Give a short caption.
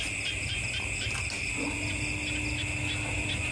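Steady night chorus of crickets trilling.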